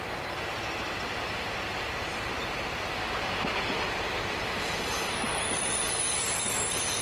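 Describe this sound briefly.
Diesel railcars at a passing loop: a steady rail and engine rumble that slowly grows.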